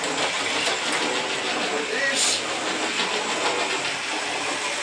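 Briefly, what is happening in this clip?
OO gauge model locomotive running round the layout track: the steady whirr of its small electric motor and the rattle of its wheels on the rails, with a few sharp clicks over rail joints.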